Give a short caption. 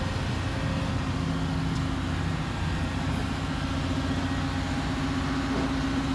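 Volvo FMX truck's diesel engine running while driving, a steady low drone that holds one pitch throughout.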